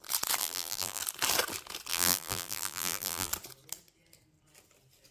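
Plastic wrapper of a baseball card pack crinkling as it is torn open by hand. The crinkling stops about four seconds in.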